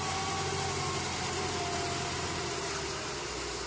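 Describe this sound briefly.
Diesel engine of an XD958G 5-ton wheel loader running under load.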